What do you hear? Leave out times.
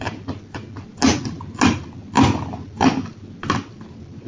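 Close-miked chewing of rice, chicken curry and green chillies eaten by hand: a string of short wet smacks and clicks at irregular intervals.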